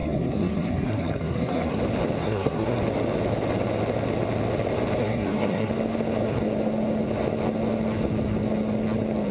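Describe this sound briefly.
Motor and propeller of a camera-carrying model aircraft in flight, heard from the onboard camera as a loud, steady drone over rushing air.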